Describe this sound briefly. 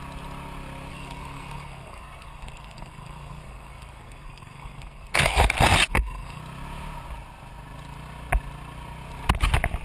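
Off-road motorcycle engine running at low, fairly steady revs, heard from on the bike.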